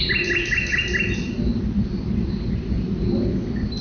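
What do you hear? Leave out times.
Songbirds singing.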